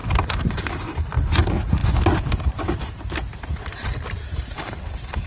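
Irregular small clicks and scrapes of fingers pushing a thin LED-strip wire into the gap under a plastic footwell trim panel.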